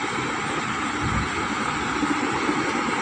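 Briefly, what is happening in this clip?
Handling noise over a steady background hiss.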